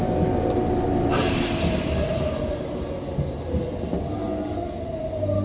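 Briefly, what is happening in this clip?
Tokyu 9000 series electric train running, heard from the driver's cab.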